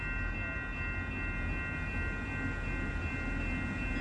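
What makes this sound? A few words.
diesel locomotive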